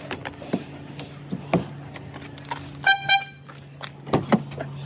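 A car alarm gives two quick short beeps as the car is unlocked with its remote key, about halfway through. About a second later come two loud clunks as the driver's door latch releases and the door swings open. Scattered footsteps come before the beeps, over a low steady hum.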